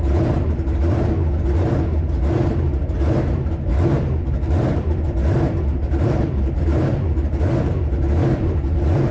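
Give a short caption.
Supercharged drag-race engine of a Chevy 3100 pickup idling loudly, heard from inside the cab, with a steady pulsing beat.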